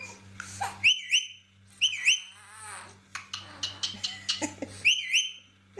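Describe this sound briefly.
Rose-ringed parakeet giving the same short, high whistle with quick up-and-down glides several times over, mixed with a baby's fussing cries.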